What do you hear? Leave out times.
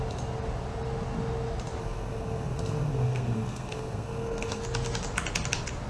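Typing on a computer keyboard: a few scattered keystrokes.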